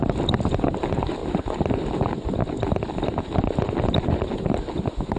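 A bicycle ridden through deep snow, with wind buffeting a handlebar-mounted camera's microphone. The tyres and frame give many short, irregular clicks and knocks as they bump over the snow.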